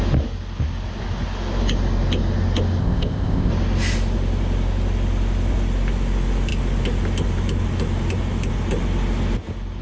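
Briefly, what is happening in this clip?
Diesel truck engine idling steadily, over which a hammer strikes the broken driveshaft stub at the differential in quick runs of sharp metallic taps, with a few louder single hits.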